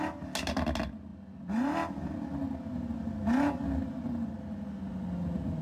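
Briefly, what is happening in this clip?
BMW M5 Competition (F90) 4.4-litre twin-turbo V8 through a custom sport exhaust, free-revved while standing still in repeated quick blips. Each blip rises sharply and falls away, with pops and crackles as the revs drop.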